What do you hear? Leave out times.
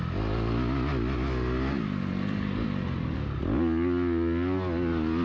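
Motocross bike engine under race throttle, its note sweeping up sharply and falling back over and over as the rider accelerates, shifts and rolls off. It has a few brief cuts in the throttle, heard close up from the on-board camera.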